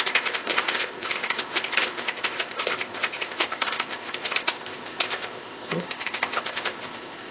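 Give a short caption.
Typing on the TRS-80 Model 16B's keyboard: quick runs of key clicks, with a couple of short pauses, over a steady hum.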